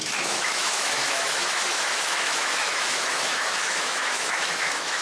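Congregation applauding: dense, steady clapping that starts a moment in and tails off near the end.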